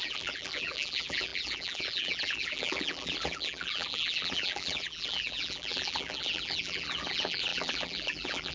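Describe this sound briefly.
A crowded flock of young kampung chickens peeping and clucking without a break, many short calls overlapping.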